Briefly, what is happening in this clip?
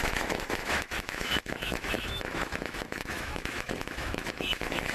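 A long string of firecrackers going off on the ground: a continuous, rapid crackle of bangs that never lets up.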